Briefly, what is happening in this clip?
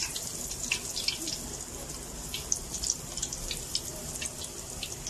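Coated chicken drumsticks deep-frying in hot oil in a wok: a steady sizzle with many small crackles and pops, spreading as more pieces go into the oil.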